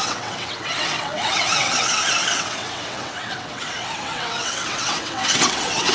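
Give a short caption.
Traxxas Slash radio-controlled short-course truck driving over dirt, its motor and drivetrain whining in surges as it speeds up and slows down.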